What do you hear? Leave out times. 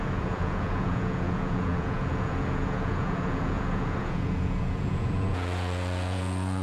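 Pilatus PC-6 Turbo Porter's turboprop engine and propeller running steadily.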